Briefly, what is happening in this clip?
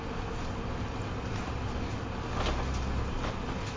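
A double-decker bus driving, heard inside from the upper deck: a steady low engine rumble and road noise.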